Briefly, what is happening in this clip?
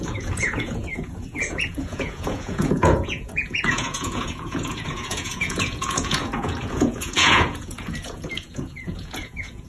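Ducklings peeping, many short high chirps scattered throughout.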